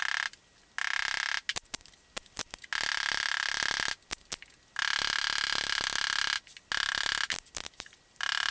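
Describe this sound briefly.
Bursts of rapid mallet strikes on a steel leather background stamp, the leather laid on a granite slab.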